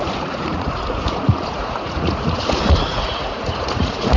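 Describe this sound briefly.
River water flowing and lapping against an inflatable raft, with wind buffeting the microphone. A few sharp thumps cut through.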